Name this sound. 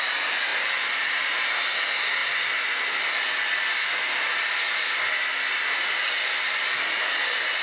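hair dryer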